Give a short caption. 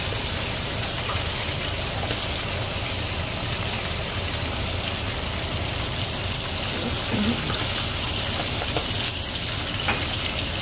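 Whole mojarras frying in a skillet of hot oil, a steady sizzle throughout, with a low steady hum underneath.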